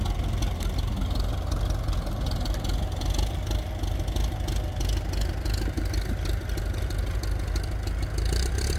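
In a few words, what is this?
engine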